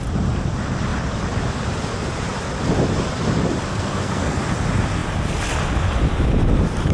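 Surf of a rough sea breaking against a boulder sea wall, with wind rumbling on the microphone. The surge swells louder near the end, and a couple of sharp clicks follow.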